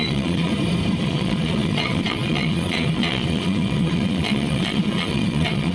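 A heavy engine running steadily under load, heard from inside a machine's cab, with the repeated sharp knocking of an excavator's hydraulic breaker hammer striking rock.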